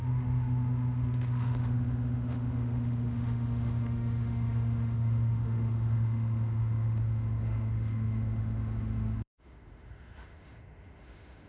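Steady low drone of a running motor vehicle. It cuts off abruptly about nine and a half seconds in, giving way to much quieter outdoor background sound.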